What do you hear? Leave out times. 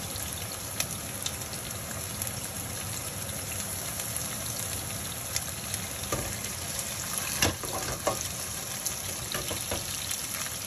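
Shrimp searing in hot olive oil in a sauté pan.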